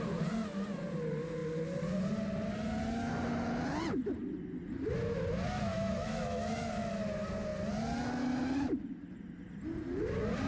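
The brushless motors and propellers of an iFlight Nazgul Evoque F5 FPV quadcopter, heard from its onboard camera. The whine rises and falls in pitch with the throttle. Twice, near 4 s and near 9 s, the throttle is chopped: the whine drops away sharply, then climbs back up.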